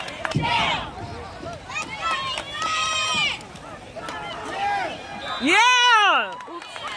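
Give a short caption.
Spectators and players on the sideline shouting and cheering, swelling into a loud crowd of yelling voices as a ball carrier breaks a long run.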